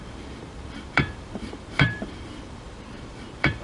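Three sharp metallic clinks, each with a brief ring, as a connecting rod knocks against the aluminium block of a Toyota 1NZ-FE while the crankshaft is turned by hand: the rod is hitting the block, which still needs clearancing.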